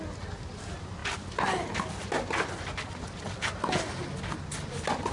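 Tennis rally in doubles on a clay court: four sharp ball strikes about a second and a half apart, the second and fourth loudest, with a few fainter knocks of the ball between them.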